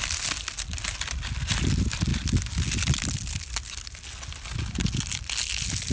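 Dry brown leaves still on the branch being crumpled and crushed in the hand, a dense crackling rustle, with a low rumble from about one and a half seconds in.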